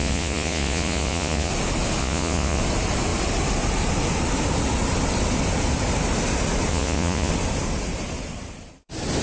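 Water pouring from a dam's open shutters down its stone spillway: a loud, steady rush of water. It fades out briefly about eight and a half seconds in and returns at once.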